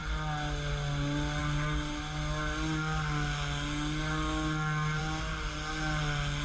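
Black & Decker Mouse detail sander running as it sands a wooden tabletop: a steady motor hum with a rasp of sandpaper on wood, its pitch wavering slightly as it is worked across the surface.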